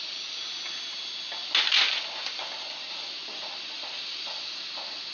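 Potato fries deep-frying in hot oil in a steel karahi, a steady sizzle, with one sharp clink of a steel spoon against the pan about one and a half seconds in.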